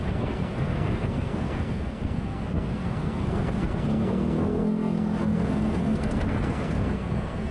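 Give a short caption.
Motorbike riding through town traffic: wind buffeting the microphone over the bike's engine, a loud steady rumble.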